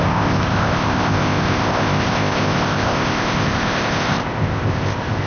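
Heavy rain pouring down as a loud, dense, steady hiss, which eases slightly and turns duller about four seconds in.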